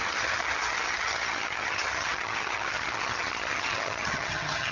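Audience applauding steadily, a dense crackle of many hands clapping, with a single low thump about four seconds in.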